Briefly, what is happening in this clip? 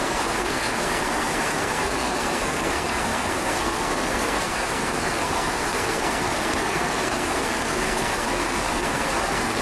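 Rain falling steadily, an even, dense hiss with no thunderclaps.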